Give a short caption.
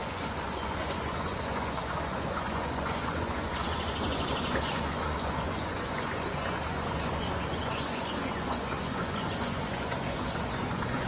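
Woodland ambience: small songbirds giving short, high chirps again and again, over a steady background hiss and low hum.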